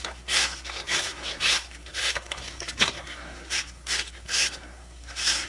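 Paper being sliced by the M390 steel blade of an Arcform Theory folding knife: repeated short, scratchy slicing strokes, about two a second, as the edge cuts through a hanging sheet of printer paper.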